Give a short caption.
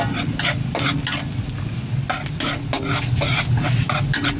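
Metal spatula stirring and scraping chopped onions frying in a wok, sizzling.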